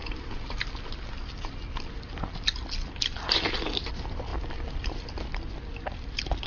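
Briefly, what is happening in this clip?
Close-miked chewing and biting of braised head meat, wet mouth sounds and crunches coming in irregular bursts, with hands pulling meat off the bone.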